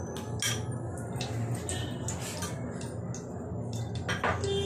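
A spoon knocks sharply against the pot about half a second in, and again shortly before the end, while desi ghee melts in the hot pot with faint, scattered high crackles.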